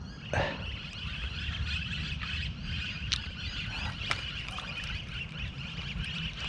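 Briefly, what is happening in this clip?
A steady, high-pitched outdoor chorus of many small repeating calls, with a few sharp clicks and taps from handling a spinning reel and casting a lure.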